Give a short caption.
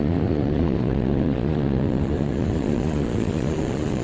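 Steady rush of water pouring through a lake spillway, a loud, even noise without breaks.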